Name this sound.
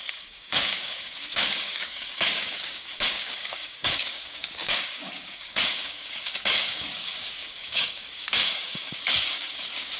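rattan harvesting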